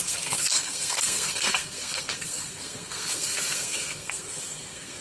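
A steel spoon stirring sugar into milk in a steel pot, making a few soft scrapes and clinks against the pot in the first couple of seconds, then fainter ones.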